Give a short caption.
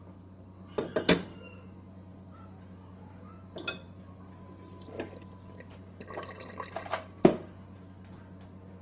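Utensils clinking and scraping as ube batter is spooned off with a spatula onto a pan of cheesecake batter: irregular light clicks.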